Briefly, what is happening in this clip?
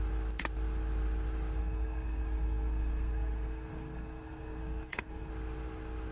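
Computer mouse clicking.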